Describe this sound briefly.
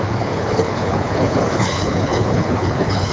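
Two coupled Class 442 electric multiple units passing at close range, their wheels clattering over points and rail joints.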